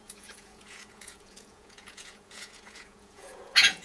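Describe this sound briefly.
Biting into and chewing a slice of pizza close to the microphone, with soft clicking mouth sounds. A few loud short sounds break in.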